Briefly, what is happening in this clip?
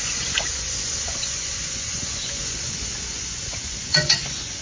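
A pot of braising fish sizzling and hissing steadily after water is poured in, the hiss slowly fading.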